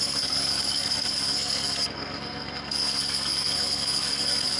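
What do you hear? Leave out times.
A 1976 Chevy Van 30's GM 350 V8 idling, heard at the exhaust, with a steady high-pitched whine over the engine sound throughout.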